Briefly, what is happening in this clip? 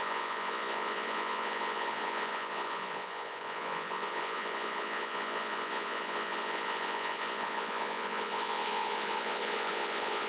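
Electric countertop blender running steadily, blending milk and raspberries into a smoothie.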